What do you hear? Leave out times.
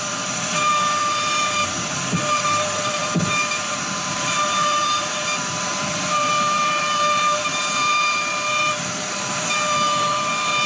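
CNC router spindle running with a steady high whine as its bit carves a relief into a wooden panel, with a hiss of cutting. The whine and hiss swell and ease as the load of the cut changes.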